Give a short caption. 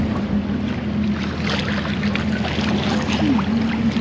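Wind on the microphone and water noise aboard a small sailboat, with a steady low hum underneath and a few faint knocks.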